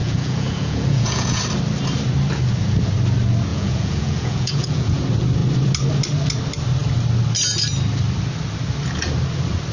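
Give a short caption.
An engine running steadily at idle, with a few light metallic clinks of hand tools and parts at intervals.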